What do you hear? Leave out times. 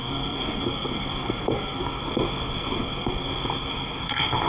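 Phillips screwdriver working a screw out of a jump starter's plastic case.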